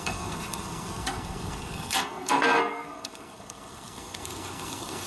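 Hamburger patties sizzling on a gas grill, with a few sharp clicks and a short burst of metal spatula clatter against the grill grate about two seconds in.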